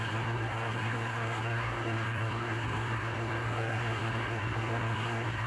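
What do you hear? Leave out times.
Tracked armored vehicle's engine idling, a loud steady low hum with a slight pulse.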